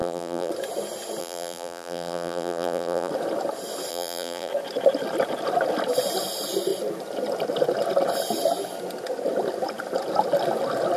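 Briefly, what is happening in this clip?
Underwater breathing of a scuba diver through a regulator.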